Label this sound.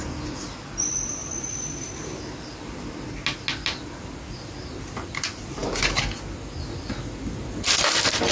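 plastic wrap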